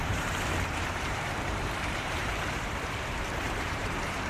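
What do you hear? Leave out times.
Wind buffeting the microphone over the steady wash of sea water along the shore.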